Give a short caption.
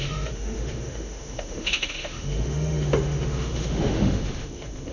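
Car driving along a rough dirt track, heard from inside the cabin: a steady low engine and road rumble with a few sharp knocks along the way.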